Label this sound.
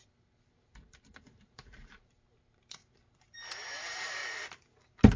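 power driver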